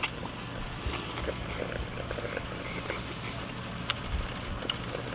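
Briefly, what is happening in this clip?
Chopsticks clicking now and then against a porcelain bowl and a metal hot pot as someone eats, over the pot bubbling on its gas burner and a steady low hum.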